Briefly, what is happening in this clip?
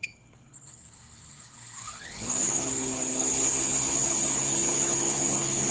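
Small combat robot's spinning carbon fiber dome, a full-body spinner, spooling up on its electric motor and running with a steady hum and a high whine.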